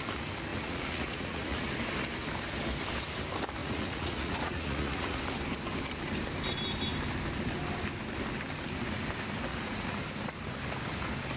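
Steady noisy rush of rain and wind on the microphone, with a car's engine and tyres on the wet road as it drives slowly past in the middle.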